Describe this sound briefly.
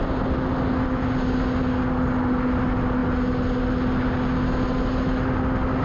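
Yamaha FZ6 motorcycle's inline-four engine cruising at steady highway speed, a steady engine note under heavy wind rush on the microphone.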